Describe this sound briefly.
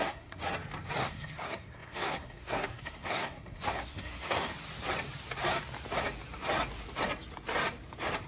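Hand-cranked chaff cutter chopping green fodder.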